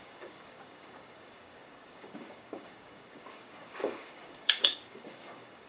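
A dog-training clicker pressed once, giving a sharp double click near the end, marking a behaviour the dog has just offered for a treat. A few faint soft sounds come before it.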